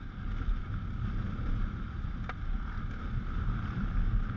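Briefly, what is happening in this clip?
Dirt bike engine running as it is ridden along a rough dirt trail, the throttle opening and closing so the sound rises and falls unevenly.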